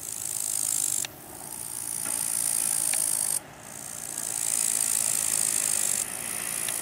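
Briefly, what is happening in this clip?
Sailplanes passing low overhead on landing approach: a hissing rush of air that swells as each glider nears. It happens several times, each time cut off suddenly.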